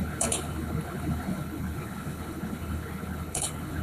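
Computer mouse clicked twice, once about half a second in and again near the end, each click a quick pair of sharp ticks, over a faint steady low hum.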